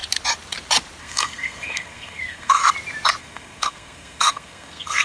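Utility knife blade scratching up the exposed cambium on a ringed apple branch while preparing it for air layering: a run of short, quiet scrapes and ticks at an uneven pace.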